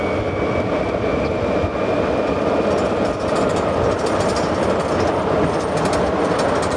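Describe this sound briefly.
Skateboard wheels rolling fast over asphalt: a loud, steady rumble, with light clicks from cracks in the pavement.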